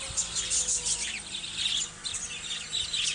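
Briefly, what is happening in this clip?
A flock of budgerigars chattering, many short high chirps overlapping without pause.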